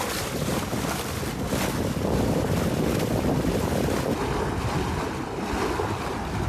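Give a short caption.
Wind buffeting the microphone over water rushing and splashing along the hull of a J/24 sailboat under way.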